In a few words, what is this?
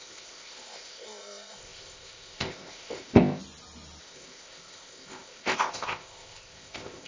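cooking sauce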